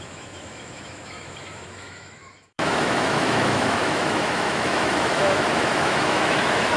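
Steady noise of a diesel train at a railway station, fading, then an abrupt cut about two and a half seconds in to a much louder steady rumble.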